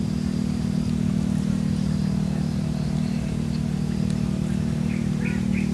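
Steady low hum, with a few faint bird chirps about five seconds in.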